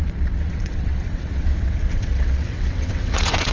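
A car rolling slowly across asphalt, a steady low rumble of engine and tyres, with a short crackling burst near the end.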